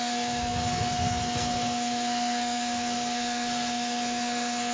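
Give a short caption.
Elgi air compressor running at its intake valve.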